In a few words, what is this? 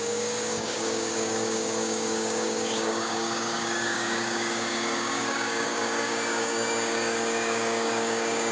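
vacuum cleaner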